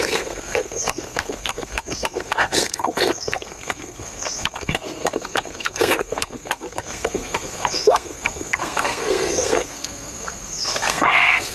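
Close-miked wet chewing, slurping and lip-smacking of someone eating a soft, juicy fruit, with many quick sharp smacks.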